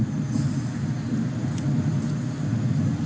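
Kawasaki C-2 transport aircraft's twin turbofan engines heard from a distance, a steady low rumble.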